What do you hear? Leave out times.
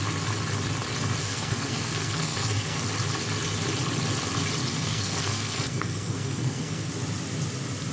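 Sliced onions sizzling in oil in an aluminium pressure cooker, stirred with a perforated spoon that knocks against the pot several times.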